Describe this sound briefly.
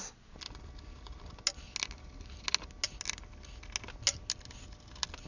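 Scattered light clicks and ticks of a hand screwdriver working a self-tapping screw out of a particle-board panel, irregular and spaced out.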